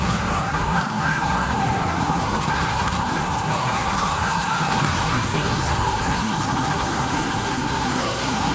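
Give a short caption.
Motorcycles, mostly Harley-Davidson V-twins, running past at slow parade pace.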